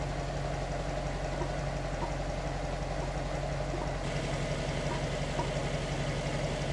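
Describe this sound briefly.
Subaru WRX STI's turbocharged EJ20 flat-four idling steadily, heard from the engine bay, running on fresh Titanium R oil with a fuel additive during an idle noise check.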